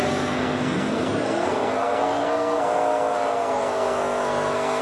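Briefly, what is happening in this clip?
Drag-racing cars launching and running down the strip at full throttle.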